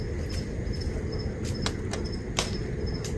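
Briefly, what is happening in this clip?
Acorns dropping from a live oak, a scatter of sharp faint clicks as they hit leaves, branches and the ground.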